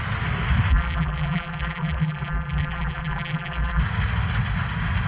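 John Deere S670 combine running steadily while harvesting corn: a constant drone from the engine and threshing machinery over a low, uneven rumble.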